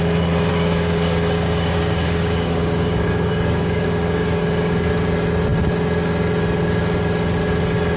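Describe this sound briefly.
Skid-steer loader with a cold planer (milling) attachment: its diesel engine and hydraulics run steadily.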